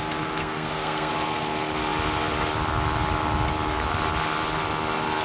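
Wind buffeting a camcorder microphone: low rumbling gusts that swell about two to four seconds in, over a steady low hum.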